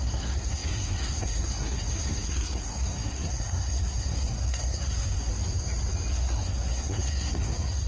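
Steady high-pitched drone of insects calling, over a low rumble, with a few faint ticks.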